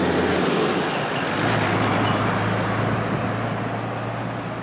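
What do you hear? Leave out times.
A four-wheel-drive towing a trailer drives past.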